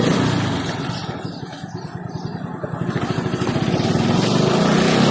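Motorcycle engine running as the bike is ridden along the road, heard from the rider's seat; its sound dips about two seconds in, then grows steadily louder to the end.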